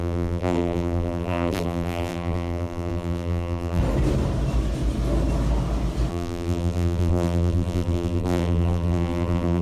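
Em-series (81-501/502/503) metro car running through a tunnel, heard from inside the car: a steady low rumble of wheels and running gear. A few short, sharp knocks come from the track, the loudest about four seconds in.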